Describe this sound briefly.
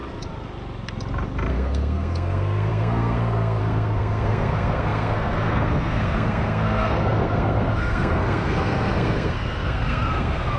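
Delivery motorcycle's small engine pulling away.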